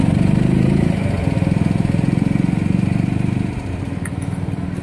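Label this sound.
motorcycle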